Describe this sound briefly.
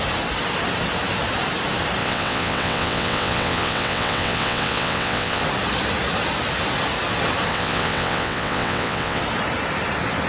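Waterfall pouring into its plunge pool: a steady, even rush of falling water.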